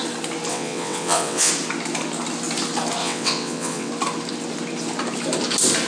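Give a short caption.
A dog moving about on a tile floor: scattered light clicks and taps of claws and a chew treat on the tiles.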